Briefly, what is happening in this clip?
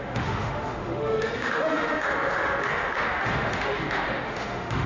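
Basketball bouncing on a hardwood gym floor amid players' and spectators' voices.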